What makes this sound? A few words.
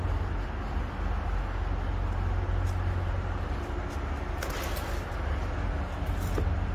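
truck engine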